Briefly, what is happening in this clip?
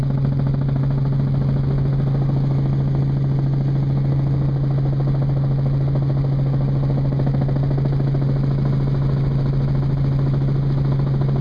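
Robinson R44 Raven II helicopter in cruise flight, heard from inside the cabin. Its six-cylinder piston engine and rotors make a loud, steady drone with a strong low hum that doesn't change.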